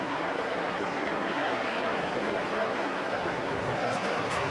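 Steady rushing tyre and road noise from a Jaguar E-Pace driving over an off-road track, with a couple of faint ticks near the end.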